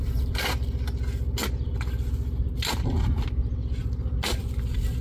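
Steel spade blade driven into stony soil while digging a planting hole, about six sharp scraping strikes roughly a second apart, over a steady low rumble.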